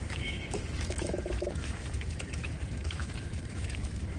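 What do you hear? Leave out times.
Bare hand mixing raw chicken with spice masala in a stainless steel bowl: wet squelching and rustling of the coated meat.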